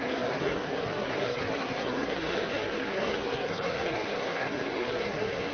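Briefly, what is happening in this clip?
Passenger train hauled by an EP07 electric locomotive rolling slowly past, a steady rumble of the coaches' wheels on the rails.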